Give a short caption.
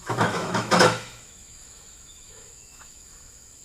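Steady high-pitched drone of insects.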